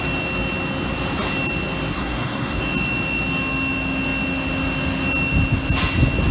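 Yoder W-20 tube mill running in production: a loud, steady industrial machine noise with a constant high-pitched whine and a few faint clicks. It cuts off suddenly at the end.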